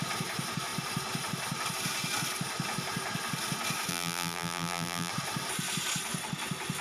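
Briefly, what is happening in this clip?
Large band saw running steadily, its blade cutting a wooden block into thin strips, with a rapid, even pulse under the running noise.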